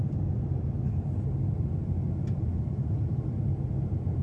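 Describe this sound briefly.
Steady low rumble of jet airliner cabin noise in flight, engine and airflow heard from a window seat inside the cabin.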